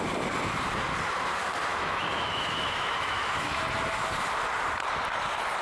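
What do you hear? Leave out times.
Ice hockey in play, heard up close from the referee on the ice.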